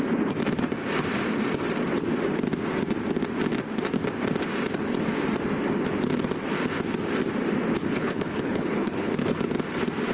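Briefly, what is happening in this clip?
Fireworks going off in a dense, unbroken barrage of bangs and crackling, many bursts overlapping into a constant rumble with no pause.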